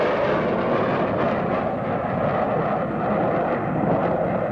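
Rockwell B-1B Lancer's four General Electric F101 turbofans roaring steadily as the bomber makes a low display pass and flies away.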